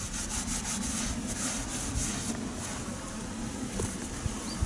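Scratchy rubbing and rustling, densest in the first two and a half seconds, over a steady low rumble.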